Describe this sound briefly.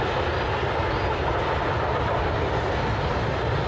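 Steam locomotive working a train in the distance, heard as a steady noise with no distinct exhaust beats.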